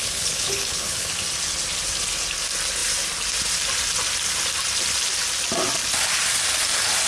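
Marinated duck meat and onions sizzling in hot oil in an aluminium kadai, a steady frying hiss. It gets louder about two-thirds of the way through as the meat is turned with a metal spatula.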